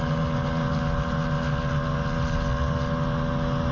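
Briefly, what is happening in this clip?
Small single-cylinder four-stroke pit bike engines running at a steady cruising speed, the pitch held level.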